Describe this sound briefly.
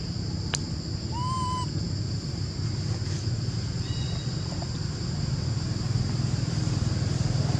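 Steady, high-pitched insect drone in two pitches throughout.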